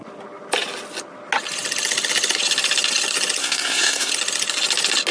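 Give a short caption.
A wire whisk beating a creamy mixture fast in a plastic bowl, the wires making a rapid, even clatter against the bowl. It stops briefly, resumes a little quieter.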